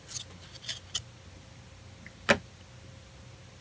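A stack of baseball trading cards handled by hand as one card is slid to the back: a few faint rustles and light ticks of card stock, with one sharper click about two and a half seconds in.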